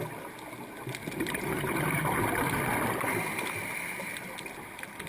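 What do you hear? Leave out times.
Scuba breathing heard underwater.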